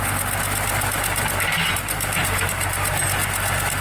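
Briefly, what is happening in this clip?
Backhoe loader's diesel engine running steadily under hydraulic load while the backhoe arm digs, with scattered clanks and knocks from the bucket and arm.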